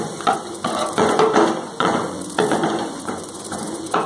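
A metal ladle knocks and scrapes against the side of a metal pot while stirring a thin tamarind curry base. There are about two knocks a second, each with a short metallic ring, and the loudest one comes near the end.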